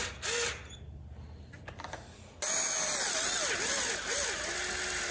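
Cordless drill-driver with a long extension bit driving screws into a shotgun stock: three short bursts of the motor, a pause, then a longer run of about four seconds whose whine wobbles in pitch and then settles lower and steady.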